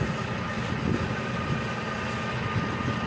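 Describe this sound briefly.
Massey Ferguson tractor's diesel engine running steadily while its front loader lifts the bucket, with a thin steady whine over the low rumble.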